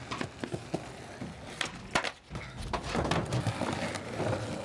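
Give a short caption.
Skateboard wheels rolling on concrete, broken by repeated sharp pops and clacks of the board's wooden deck and trucks hitting the ground as flatground tricks are tried and landed.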